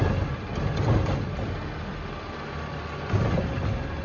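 Garbage truck's diesel engine running steadily while its Bridgeport Ranger automated side-loader arm dumps a wheeled cart and lowers it back down. There are a few sharp knocks in the first second or so and a louder clatter about three seconds in.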